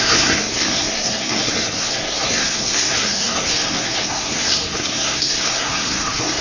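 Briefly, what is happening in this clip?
Water poured from a bucket splashing and gushing into a partly filled glass aquarium over gravel and decor.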